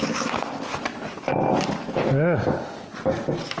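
Sheets of paper rustling and being shuffled by hand, with light knocks of objects moved on a wooden workbench.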